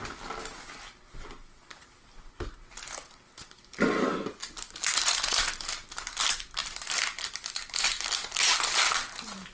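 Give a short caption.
Crinkling and tearing of trading-card packaging, pack wrappers and boxes, as it is handled and cleared away, in irregular bursts with short pauses.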